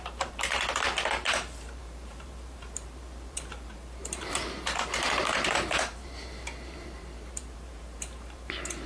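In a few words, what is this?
keyboard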